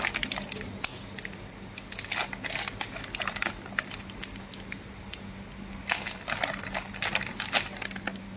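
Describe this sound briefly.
Sealed foil film pouch crinkling as it is squeezed and turned in the hands, in several bursts of crackling, over a steady low hum.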